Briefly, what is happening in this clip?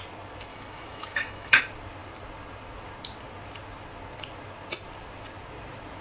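Fingers pulling apart curried chicken and tearing and dipping luchi in a glass bowl of chicken curry: scattered small sharp clicks and taps.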